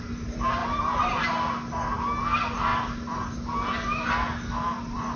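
Farm fowl calling in a run of short repeated calls, about two a second.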